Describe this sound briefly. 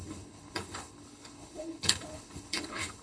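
Irregular light clicks and crinkles of hands working a plastic bag and needle-nose pliers against the sheet-metal burner and igniter bracket of a gas furnace.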